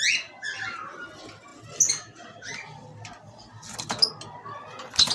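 Lovebird giving a string of short, high chirps, several of them falling in pitch, with a couple of sharp clicks about three and a half and four and a half seconds in.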